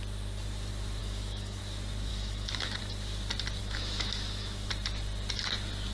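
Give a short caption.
Steady low electrical mains hum with room tone.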